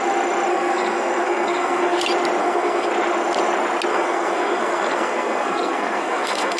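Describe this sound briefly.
Freight train hauled by two KORAIL 8000-class electric locomotives approaching: a steady distant rumble with scattered sharp clicks.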